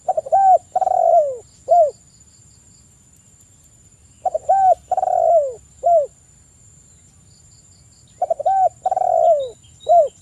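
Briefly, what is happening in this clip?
Spotted dove (tekukur) cooing.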